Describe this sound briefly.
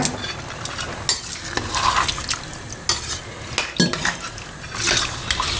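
Steel ladle stirring rice and liquid in a stainless-steel pressure cooker, scraping and clinking sharply against the pot again and again.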